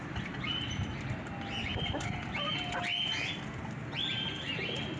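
A flock of desi golden Misri chickens, hens and roosters together, calling: short high calls that rise and then hold, about one a second, with a few sharp clicks among them.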